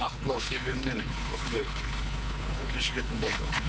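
Men talking in a conversation over a steady low rumble.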